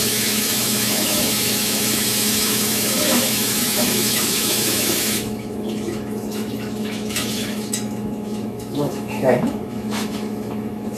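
Kitchen sink faucet running steadily for about five and a half seconds, then shut off abruptly. A few light knocks follow.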